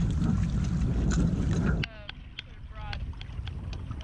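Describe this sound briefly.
Wind rumbling on the microphone and water rushing along the hulls of a Hobie 16 catamaran under sail.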